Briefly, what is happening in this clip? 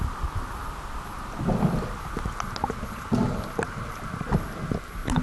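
Water sounds from a camera half under the sea surface as fish are handled and cleaned in the water: irregular clicks and knocks over a steady muffled hum.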